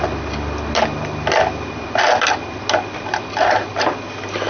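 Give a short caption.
Hobby paint pots and brushes being shifted about and rummaged through on a desk while searching for a brush, clattering and clicking.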